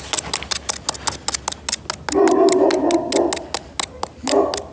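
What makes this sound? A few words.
plastic cutlery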